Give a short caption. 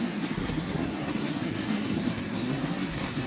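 Passenger coaches of a departing steam train rolling past with a clickety-clack of wheels over rail joints.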